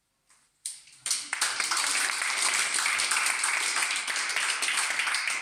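A group of people applauding. The clapping starts about half a second in and quickly swells into dense, steady applause.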